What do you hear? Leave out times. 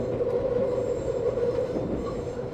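Nankai 30000-series electric train running on mountain track, heard from inside the driver's cab.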